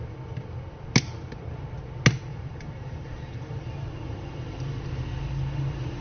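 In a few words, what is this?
mobile phone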